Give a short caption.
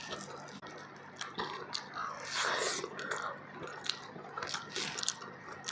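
Close, wet eating sounds: irregular chewing, lip smacks and small mouth clicks as mouthfuls of fish biryani are eaten, with fingers squishing and scooping the rice.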